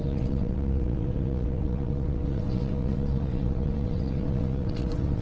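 Passenger ferry's engines running steadily, a low rumble with a constant hum on top, heard from the open deck.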